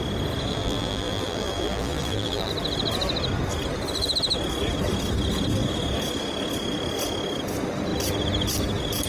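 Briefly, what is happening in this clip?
Futsal play on a court.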